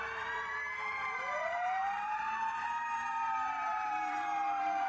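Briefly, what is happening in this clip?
Several fire truck sirens wailing at once, their slow rising and falling tones overlapping and out of step with one another.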